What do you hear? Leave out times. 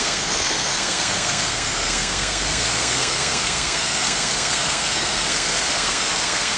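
Heavy tropical rain pouring steadily, a dense even hiss of the downpour on the flooded road and the trees.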